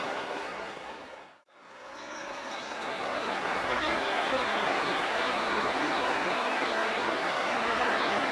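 Steady rushing outdoor ambience that fades out to silence a little under one and a half seconds in and fades back up. A faint high, thin steady tone sits over it once it returns.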